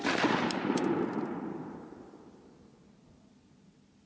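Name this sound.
rifle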